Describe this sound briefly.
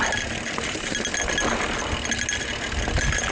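Mountain bike rolling along a dirt and gravel trail: tyres crunching over the surface, with the bike's chain and parts rattling and clinking over bumps, over a steady low rumble.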